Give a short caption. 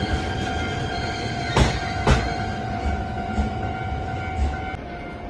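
Shinano Railway SR1 series electric train moving off past the platform: paired clacks as each bogie's wheels cross a rail joint, over a steady hum.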